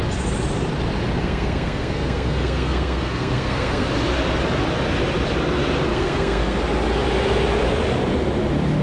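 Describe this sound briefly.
Road traffic heard from a bicycle: a steady rumble of passing motor vehicles' engines and tyres.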